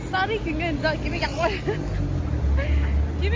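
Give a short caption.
A woman talking over the steady noise of road traffic on a busy street.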